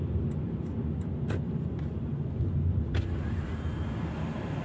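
Car cabin noise from a car rolling up to a toll booth: a steady low engine and road rumble. Two short sharp clicks come about one and a half seconds in and again about three seconds in.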